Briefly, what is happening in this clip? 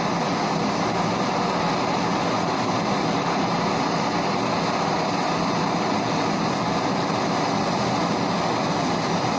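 Handheld gas blowtorch burning with a steady hiss, its flame heating the cast cylinder of a seized engine block.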